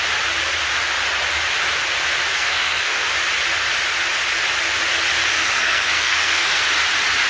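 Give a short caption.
Model electric train running along the track.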